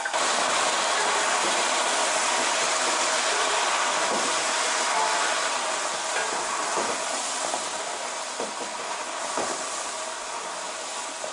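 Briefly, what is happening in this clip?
Chicken pieces frying in hot oil with browned onions in a large metal pot.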